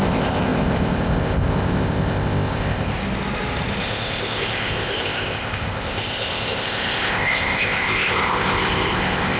Rue el Oraibi Jilali, Casablanca, Morocco - Hôtel les Saisons - Chambre 610
Bruits de la rue, saisi du 6ème étage. Enregistreur en équilibre sur le balcon.
28 March 2018, 22:30